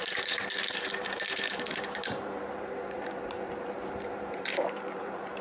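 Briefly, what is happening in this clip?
Ice cubes clinking and crackling in a cup of iced matcha latte.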